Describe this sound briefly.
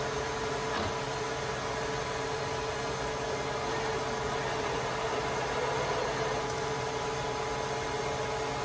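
Willis 500VS vertical milling machine running under power: a steady electric-motor hum with a couple of constant tones.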